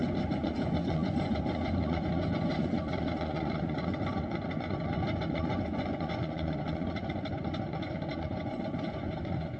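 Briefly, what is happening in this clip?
Caterpillar crawler bulldozer driving on asphalt: its steel tracks squeaking and clanking over the running diesel engine. The sound fades gradually as the machine moves away.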